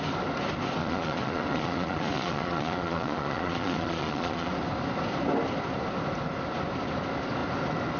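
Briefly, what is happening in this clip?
JR Special Rapid electric multiple-unit train running at speed, heard from just behind the driver's cab: a steady rumble of steel wheels on the rails with a constant high hum and scattered clacks over the track.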